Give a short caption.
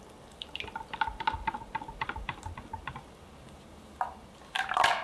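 Wire whisk beating a wet crepe batter of eggs, flour and milk in a glass bowl: bursts of quick wet clicking and sloshing with short pauses between.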